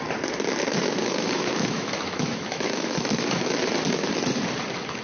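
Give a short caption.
A dense fireworks barrage: a continuous, rapid crackle of many overlapping bursts as ground fireworks and aerial shells go off together.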